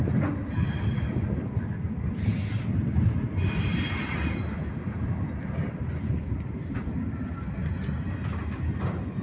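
Steel gondola cars of a freight train rolling past close by: a steady low rumble of wheels on rail with scattered clacks, and bursts of high wheel squeal, the strongest about three and a half seconds in.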